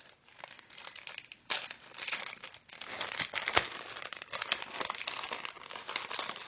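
Crinkling and rustling of a plastic packet and paper die-cuts being handled and opened by hand, an irregular run of crackles, with one sharper click about three and a half seconds in.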